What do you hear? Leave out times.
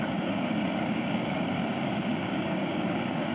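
Laboratory gas burner running with a strong flame.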